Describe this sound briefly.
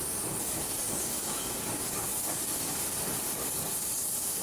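Orenstein & Koppel fireless steam locomotive on 700 mm narrow-gauge track, hissing steam steadily over a low running rumble as it moves.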